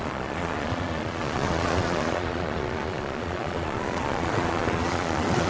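Sea surf washing on a sandy beach, a steady rush of breaking waves that swells twice, with wind on the microphone.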